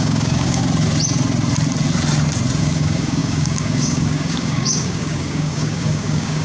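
A vehicle engine running steadily as a low hum, with a short high chirp repeating every second or two over it.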